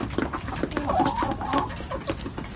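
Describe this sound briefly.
Domestic hens clucking, short pitched calls that come on and off again and again.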